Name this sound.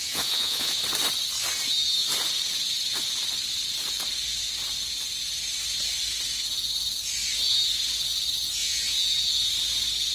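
insects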